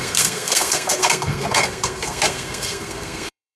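Scattered sharp clicks and knocks from plugs, cables and switches being handled at an electrical distribution box, over a faint background hum of the hall. The sound cuts off abruptly about three and a half seconds in.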